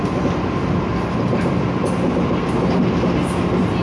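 Inside the car of a Hong Kong MTR M-Train electric multiple unit running at speed: a steady rumble of wheels on rail with a faint steady whine and a few light clicks.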